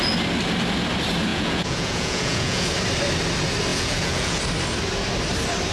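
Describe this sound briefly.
Tram running on its rails, a steady rumble of wheels and running gear with faint motor whines.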